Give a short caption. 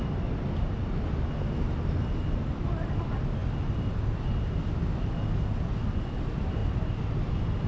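Busy city street ambience: a steady rumble of road traffic, with vehicles passing.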